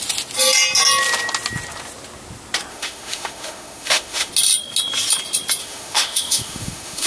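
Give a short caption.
Galvanized steel tubes of a compost tumbler stand knocking and clinking together as they are handled and fitted, irregular sharp metal knocks, several with a brief ring.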